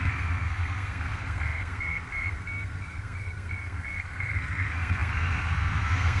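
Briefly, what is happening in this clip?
Wind buffeting the camera microphone in flight, a steady low rumble with gusts that swell and fade, over a paragliding variometer beeping rapidly at a high pitch in three spells, the pitch rising slightly as each spell begins: the sign that the glider is climbing in lift.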